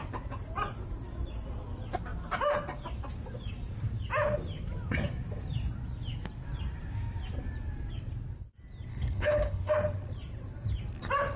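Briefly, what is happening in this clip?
Chickens clucking at intervals, with a rooster crowing, and a few sharp clicks.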